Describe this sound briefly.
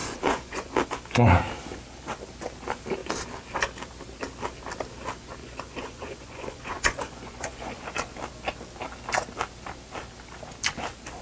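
A person chewing a large mouthful of pumpkin-leaf and rice wrap, with soft, faint wet smacks and mouth clicks scattered throughout.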